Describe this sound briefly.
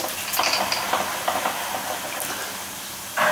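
Small metallic clicks and ticks of a chuck key turning in a four-jaw lathe chuck as the jaws are tightened back onto a steel bar.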